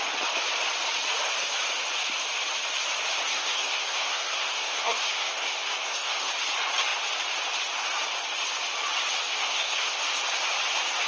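Heavy rain pouring down, a dense, steady hiss of the downpour on the street and buildings.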